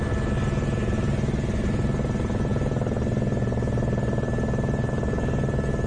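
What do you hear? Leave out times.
Helicopter in flight heard from inside the cabin: a steady, loud drone of rotor and engine with a thin, steady high whine above it.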